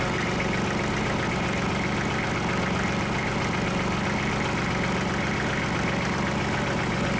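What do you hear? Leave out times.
Kubota L3240 tractor's diesel engine idling steadily, run to check for coolant leaks after a thermostat replacement.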